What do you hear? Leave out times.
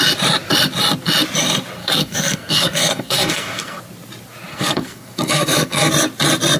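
Jeweler's saw cutting copper sheet by hand on a wooden bench pin.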